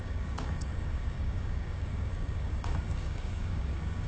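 Two short, sharp computer-mouse clicks about two seconds apart, over a faint low room hum.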